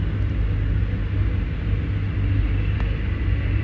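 Steady low hum under a faint even hiss of background noise, with a few faint ticks.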